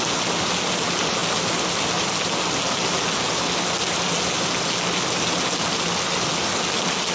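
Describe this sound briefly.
Steady rain falling on a surface, with scattered sharper drop ticks and a faint steady low tone underneath.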